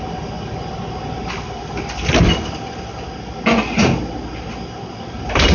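Handling noise on the kitchen counter: a bump about two seconds in, a quick double knock a second later, and a louder bump near the end, over a steady low hum.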